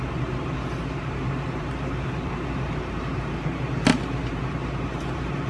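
Steady low mechanical hum of an indoor appliance, with one short sharp click about three and a half seconds in.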